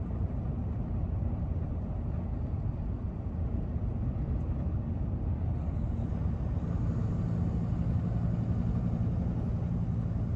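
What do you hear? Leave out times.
Semi truck cruising at highway speed, heard from inside the cab: a steady drone of diesel engine and tyre noise on the road.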